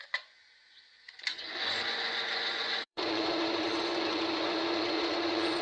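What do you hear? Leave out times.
Homemade metal lathe running steadily with a steel bolt spinning in its chuck, a continuous machine sound with a steady hum.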